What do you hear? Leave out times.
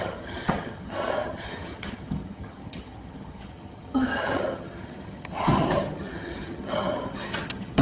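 A woman breathing hard and exhaling forcefully in irregular gasps while exercising.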